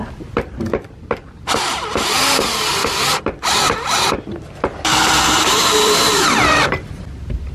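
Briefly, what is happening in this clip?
Cordless drill driving screws into wooden shed trim. It starts with a string of short clicks and brief trigger bursts.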